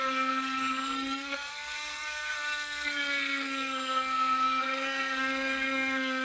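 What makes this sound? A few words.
multi-tool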